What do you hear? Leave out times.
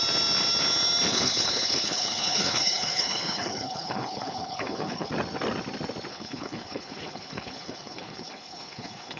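Motorcycle travelling at steady freeway speed, heard through a bike-mounted dashcam.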